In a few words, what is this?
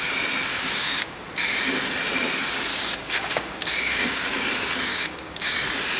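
spray can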